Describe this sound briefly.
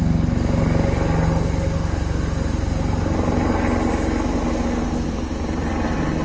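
Helicopter on a heliportage lift flying close by, its rotor beating in a fast, steady chop under the engine's hum.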